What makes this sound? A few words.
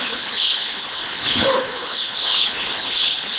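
birds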